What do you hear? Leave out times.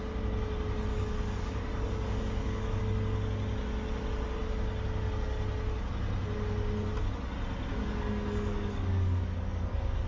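Caterpillar 730 articulated dump truck's diesel engine running steadily, heard from inside the cab as the truck moves. Over it, a higher steady whine drops out and returns several times.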